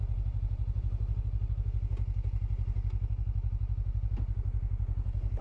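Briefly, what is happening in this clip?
Motorcycle engine running at low speed as the bike rolls slowly, a steady low throb of rapid, even firing pulses heard from the bike-mounted camera.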